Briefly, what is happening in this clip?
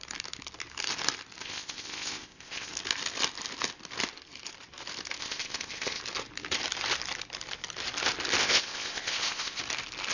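Clear plastic parts bag crinkling steadily as it is handled, cut open and plastic model kit parts trees are pulled out of it.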